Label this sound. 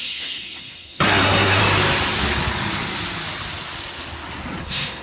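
garbage truck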